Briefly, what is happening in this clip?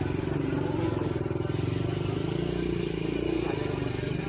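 An engine running steadily.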